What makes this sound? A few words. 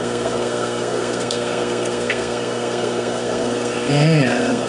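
water splashing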